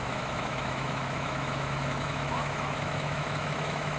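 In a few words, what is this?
fire truck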